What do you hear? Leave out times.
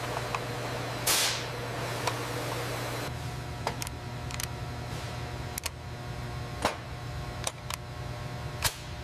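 Workshop ambience.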